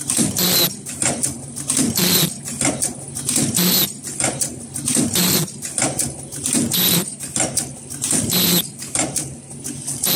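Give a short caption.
Automatic flat-mask ear-loop cross welding machine running at speed: a fast, uneven rhythm of clicks, clacks and short air hisses from its pneumatic slides and feed mechanism.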